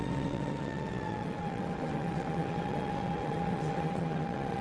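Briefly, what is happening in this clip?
1994 TMC RTS transit bus heard from inside while under way: the Detroit Diesel Series 50 engine drones low under a steady high whine from the Allison VR-731 automatic transmission, running with its torque-converter lock-up not engaged.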